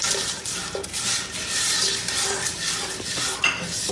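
Spatula stirring tomatoes and fried onion around a nonstick frying pan: repeated scraping strokes, with a sharp clink near the start and another, ringing one about three and a half seconds in.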